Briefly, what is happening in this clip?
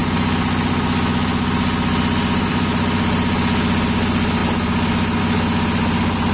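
A river boat's engine running steadily: a loud, even hum with no change in speed.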